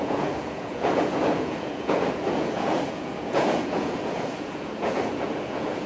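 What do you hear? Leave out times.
Running sound of an Odakyu 4000 series electric train, heard inside a motor car as it crosses a steel truss bridge: a steady rumble from wheels and track, with repeated clacks over rail joints and a faint steady hum.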